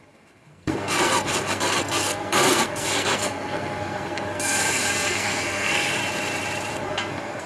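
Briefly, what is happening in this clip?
A turning chisel cutting jackfruit wood spinning on a lathe: a steady rasping scrape with shavings coming off.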